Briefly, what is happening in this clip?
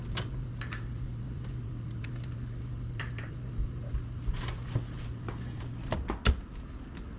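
Kitchen cooking sounds.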